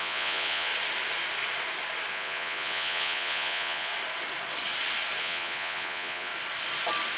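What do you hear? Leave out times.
Batter-coated ripe mango pieces deep-frying in hot oil in a wok.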